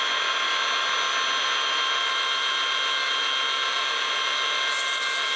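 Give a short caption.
Metal lathe running with a steady whine while a trepanning tool cuts a groove into the face of a spinning acetal blank. A high hiss from the cut comes and goes as the tool feeds in.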